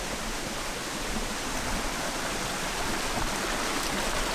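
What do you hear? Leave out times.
Rushing water of a stream, a steady hiss that swells and eases in level, with a few soft low thumps.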